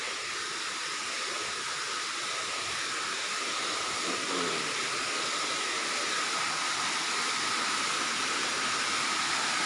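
Sanghagara waterfall rushing: a steady roar of falling water that grows a little louder.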